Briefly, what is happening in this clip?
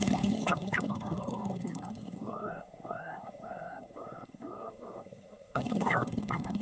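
Sharp-tailed grouse displaying: a dense, fast rattle of stamping feet and tail feathers.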